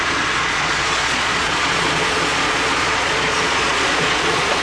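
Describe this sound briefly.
HO scale model trains running on the layout, a steady, even sound without distinct clicks.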